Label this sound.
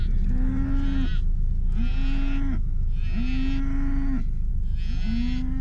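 cattle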